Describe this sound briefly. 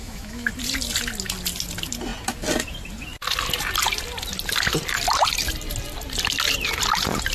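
Hands washing a fish in a plastic bucket of water: irregular splashing, sloshing and dripping as the fish is rubbed and turned.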